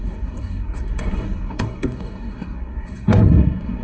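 2016 Range Rover Sport's soft-close car door shutting with one heavy thud about three seconds in, after a few faint clicks.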